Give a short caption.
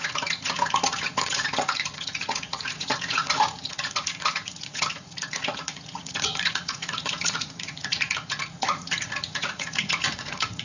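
Dough buns deep-frying in a steel saucepan of hot oil, sizzling, while a metal spoon ladles oil over them, clinking and scraping against the pan.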